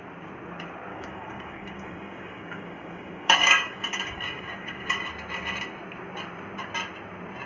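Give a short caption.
Kitchen knife scraping and clinking against an aluminium plate while scoring slashes into a whole fish.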